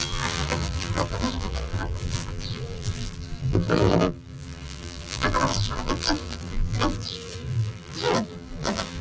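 A spanner and metal engine-bay parts clicking, scraping and knocking in short irregular bursts as work goes on at the top of a manual gearbox, over a steady low hum. The loudest knock comes about halfway through.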